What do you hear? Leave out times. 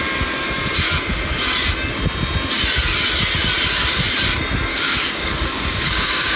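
Wall-climbing RC toy car's suction fan running with a steady whirring hiss, its pitch wavering a little as the car drives, over irregular low rumbling.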